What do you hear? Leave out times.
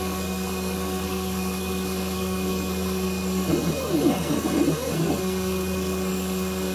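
CNC-converted Harbor Freight X2 mini mill facing a metal block with a face mill. The spindle hums steadily, and the stepper motors whine at steady pitches during the table feeds.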